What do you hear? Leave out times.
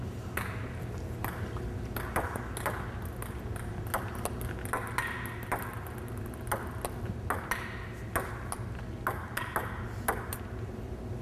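Table tennis rally.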